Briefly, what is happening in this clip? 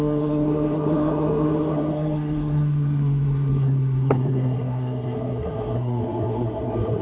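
Yamaha MT-09 SP's inline three-cylinder running through an Akrapovic exhaust at steady part throttle. The pitch climbs slowly and drops suddenly several times as it is shifted up through the gears.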